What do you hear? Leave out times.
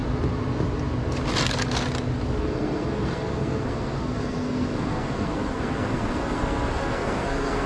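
Steady hum of running kitchen machinery.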